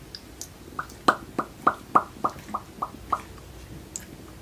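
Lips smacking together in a quick run of about nine pops, roughly three a second, pressing freshly applied lipstick onto the lips.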